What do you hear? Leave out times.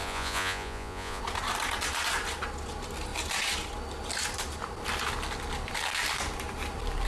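Raw cabbage leaves torn apart by hand into a stainless-steel bowl.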